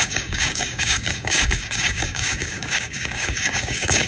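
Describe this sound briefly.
Magic.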